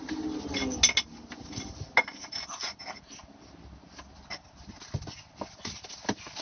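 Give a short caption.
Scattered metallic clinks, knocks and scrapes from handling a milling machine's cast-iron base on timber blocks beside a pallet truck.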